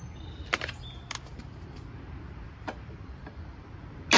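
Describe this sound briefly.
Cordless impact wrench run in short bursts on a push-mower engine's flywheel nut.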